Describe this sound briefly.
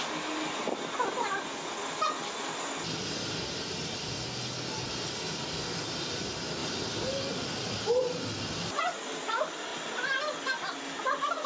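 Steady hiss of a gas-fired crucible furnace burner during a bronze pour, changing abruptly a few times.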